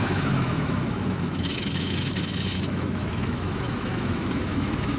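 Engine of a small tracked rice-sack carrier running steadily as the crawler moves under load across a harvested paddy.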